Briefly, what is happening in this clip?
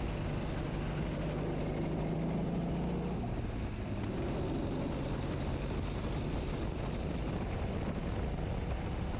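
Racing kart engine heard from onboard at race pace, its pitch rising and falling as the kart accelerates and slows through the corners, with wind noise on the microphone.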